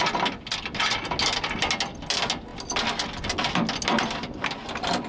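Steel chain rattling and clinking against the hooks and steel edge of a tractor loader bucket as it is pulled through by hand. It is a quick, irregular run of metal clinks.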